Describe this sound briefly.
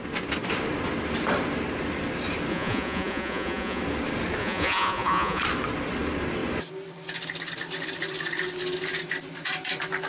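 Aerosol spray-paint cans hissing in short passes, with scattered clicks and knocks between them. The sound changes abruptly several times as one pass ends and another begins.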